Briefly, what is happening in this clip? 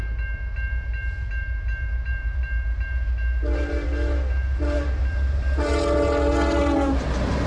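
Locomotive horn of the CN freight train giving several blasts for the level crossing, the last one long, with the crossing bell ringing steadily behind.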